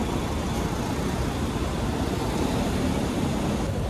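Steady outdoor street noise, a low rumble like passing traffic, with no distinct events standing out.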